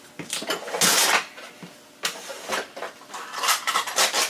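Small objects and tools being handled and set down on a workbench: a series of irregular knocks and clatters, the loudest about half a second in.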